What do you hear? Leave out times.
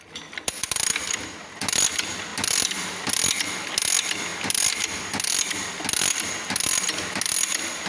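Cutaway TVS 50 two-stroke engine and gearbox being turned over by hand crank, its gears and moving parts clattering with a steady run of rapid clicks. The sound starts suddenly and keeps an even pace.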